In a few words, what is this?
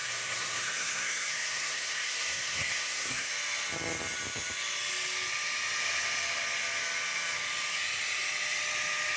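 angle grinder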